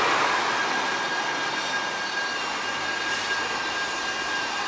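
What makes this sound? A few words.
traffic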